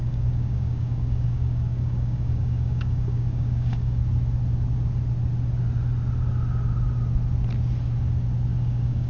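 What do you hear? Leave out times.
A steady low hum.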